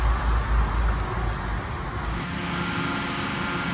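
Outdoor road-traffic rumble and hiss, heavy and fluctuating in the low end. About two and a half seconds in it cuts abruptly to a steady hum with several held tones.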